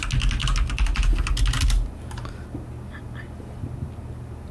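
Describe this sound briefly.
Computer keyboard typing.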